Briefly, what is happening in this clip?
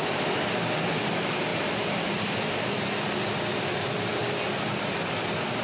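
Cabin noise of an MTR M-Train pulling away and running.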